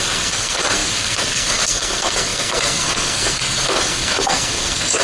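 Scattered light clicks and handling noise as fabric is settled under the presser foot of a Singer Patchwork 7285Q sewing machine. Near the end the machine starts stitching with a steady, even whir.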